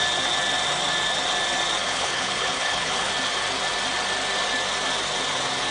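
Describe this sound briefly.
Blender jug on a kitchen machine running continuously at a steady pitch, blending a thin semolina-and-flour batter with water.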